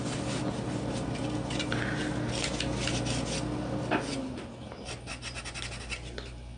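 Microfiber rag rubbing and scratching over the polymer frame of a Glock 19X pistol as the factory preservative oil is wiped off, with small clicks and rustles as the frame is handled. A single knock comes about halfway through, when a low steady hum cuts off, and the rubbing goes on more quietly afterwards.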